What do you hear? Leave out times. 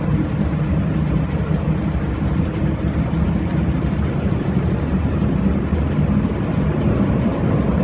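Cabin noise inside a Boeing 787-9 during taxi: a steady low rumble from the engines at taxi power and the rolling airframe, with a faint steady hum.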